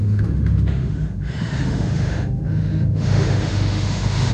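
Two long puffs of breath blown onto hot corn fritters to cool them, each lasting about a second, the first about one and a half seconds in and the second around three seconds in.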